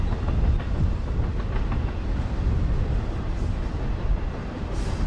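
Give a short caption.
Freight train rolling past, its steel wheels clicking over rail joints above a heavy, steady low rumble.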